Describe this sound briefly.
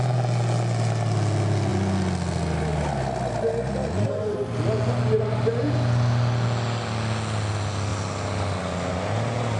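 Diesel engines of farm pulling tractors running at high revs under load throughout.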